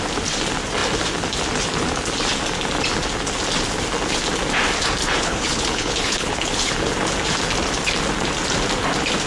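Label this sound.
rain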